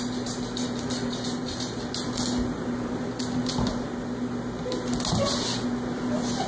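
A puppy's claws clicking lightly on a hardwood floor as it trots in, with a louder thump and scuff about four and a half seconds in as it sits down, over a steady low hum.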